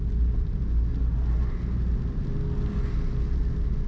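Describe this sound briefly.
Steady low rumble of a car driving on wet city streets, heard from inside the car, with a few brief hissing sounds now and then.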